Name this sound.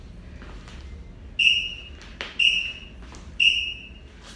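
timer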